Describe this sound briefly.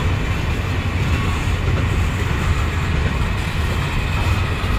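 Loaded grain hopper wagons of a long freight train rolling steadily past on the track: an even, continuous noise of steel wheels running on the rails, heaviest in the low end.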